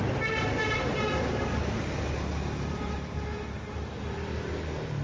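An engine running steadily at an even speed. A short high-pitched sound pulses three times over about a second near the start.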